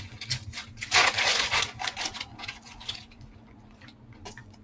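Clear plastic bag crinkling and rustling as hands rummage through it, with light clicks of metal paper clips inside. The rustling dies down about three seconds in, leaving a few faint clicks.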